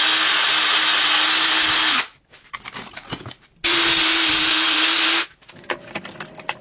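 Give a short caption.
Cordless drill spinning a wire wheel brush against a cast aluminium block, scrubbing off black tarnish. It runs in three bursts.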